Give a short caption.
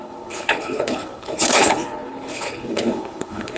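Half-inch wrench working the brake-adjustment nut on a John Deere LA105 lawn tractor.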